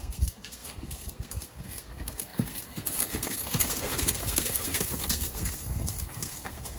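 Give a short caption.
Hoofbeats of a ridden horse on soft sand arena footing, dull and muffled thuds in an uneven rhythm.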